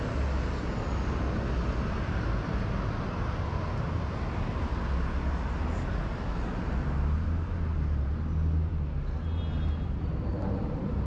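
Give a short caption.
Steady city street traffic: car and bus engines and tyres passing on a wide avenue, with a low engine rumble that swells and fades.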